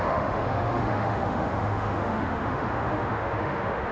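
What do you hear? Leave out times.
Steady city street traffic noise: a tram running along the road among cars, with an even low hum under the road noise.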